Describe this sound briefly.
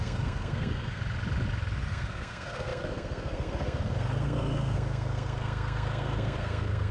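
Small motorbike engine running under way, with wind rumbling on the microphone.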